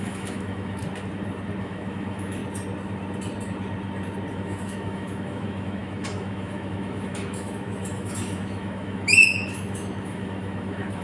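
Steady low electrical hum with a faint hiss, a few faint ticks scattered through it. About nine and a half seconds in, a parrot gives one short, sharp squawk, the loudest sound here.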